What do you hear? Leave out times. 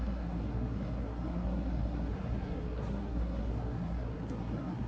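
A steady low hum with several held tones, like a machine or appliance running in the room, with a few faint soft ticks.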